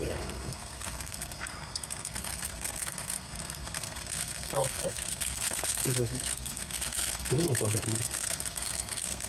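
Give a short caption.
Instant noodles, sausages and chicken cooking in a steel wok on a portable gas stove: a steady sizzle and bubble, with a silicone spatula stirring and scraping in the pan.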